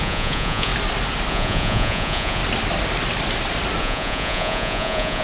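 Steady rain falling, a continuous hiss with scattered drops ticking on surfaces.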